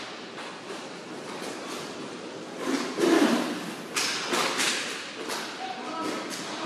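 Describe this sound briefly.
Inline roller hockey play at the net.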